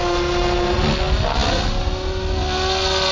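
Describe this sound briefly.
Electric RC helicopter (flybarless LionBit 465 with a Scorpion motor) flying aerobatics: the main rotor blades buzz and the motor whines, the pitch sliding up and down repeatedly as the rotor loads up and the model swings past.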